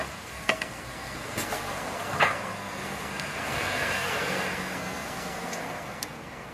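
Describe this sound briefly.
A motor vehicle going by.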